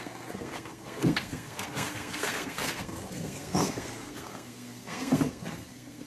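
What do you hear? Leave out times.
Cardboard boxes being lifted out of a shipping carton and set down, with crumpled packing paper rustling: three dull knocks.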